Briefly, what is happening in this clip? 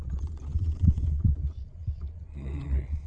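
River water sloshing and splashing beside a kayak as a smallmouth bass is held by the lip in the water and released, with irregular low bumps and rumbles throughout.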